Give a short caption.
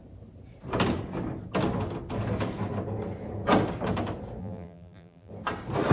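Clear plastic UTV rear window panel being handled and pressed onto the roll cage: a long series of irregular thunks, knocks and rattles.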